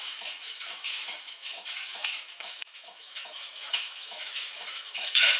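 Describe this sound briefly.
Brass wheels and steel arbors from a Gustav Becker clock movement clinking and rattling as they are dropped into an enamel pot, in several sharp clatters.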